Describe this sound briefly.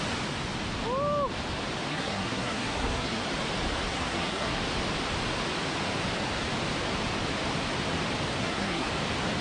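Steady rush of a large waterfall in heavy flow, water pouring over rocks.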